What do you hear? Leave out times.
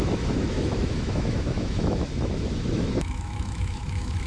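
Wind buffeting the microphone of a camera on a moving bicycle, with road and tyre noise.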